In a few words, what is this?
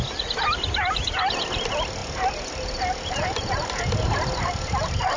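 bird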